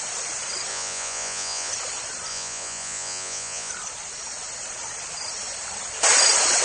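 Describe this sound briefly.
Outdoor ambience of a steady insect chorus, with faint short high chirps repeating at intervals.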